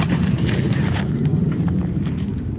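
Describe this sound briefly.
Rifle and shooting gear clinking and rattling as a precision-rifle competitor moves between barricade positions and settles the rifle on a wooden barricade.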